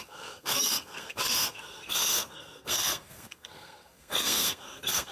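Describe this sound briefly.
A man blowing repeated sharp puffs of breath onto a small wooden thaumatrope to set it spinning.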